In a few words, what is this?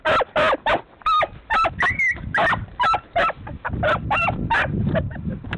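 dog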